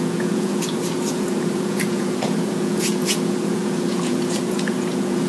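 Steady low electrical hum with a scatter of faint, short clicks and ticks, the small hand and mouth noises of a person signing silently.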